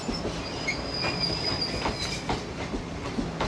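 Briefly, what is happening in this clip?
Sleeper train hauled by DE10 diesel-hydraulic locomotives passing close by as it runs into a station. The locomotives' engine rumble comes first.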